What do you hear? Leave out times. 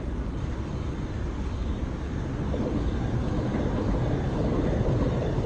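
A spinning reel being cranked to bring in a hooked fish, its gears and line whirring.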